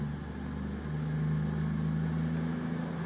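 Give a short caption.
CrossCountry Voyager diesel multiple unit idling at the platform.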